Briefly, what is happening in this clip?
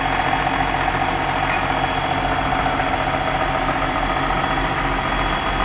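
John Deere 7505 tractor's diesel engine idling steadily.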